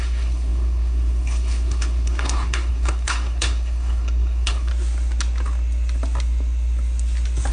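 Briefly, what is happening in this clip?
Scattered light clicks and taps from handling the paper and phone.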